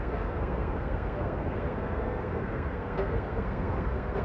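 Airport people-mover train running, a steady low rumble heard from inside the car as it rolls along a station platform.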